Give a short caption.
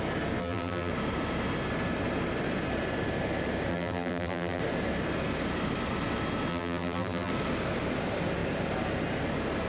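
Steady engine and airframe noise inside a small aircraft's cabin in flight, a loud, even rush with faint steady tones that come and go.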